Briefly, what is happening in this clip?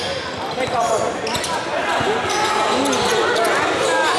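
A basketball bouncing on a hardwood gym floor as players dribble it during a game, with voices around it.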